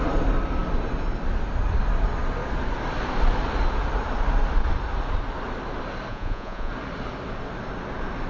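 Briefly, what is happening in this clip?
Jet engines of a Boeing 747-200 freighter running.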